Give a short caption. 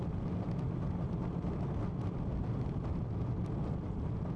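Superman Ride of Steel hyper coaster train running at speed: a steady loud roar of wind on the onboard camera's microphone mixed with the train's rumble on the track.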